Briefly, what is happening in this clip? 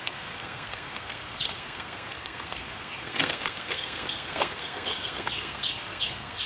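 Forest ambience.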